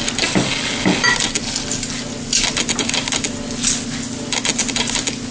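Hands wringing rinsed sliced red onions in a stainless steel bowl and lifting them out: scattered light taps and clinks against the metal bowl with soft wet handling, over a steady low hum.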